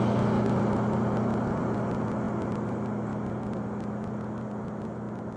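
Military vehicle's engine running with a steady drone as it drives over the camera and away, fading out near the end.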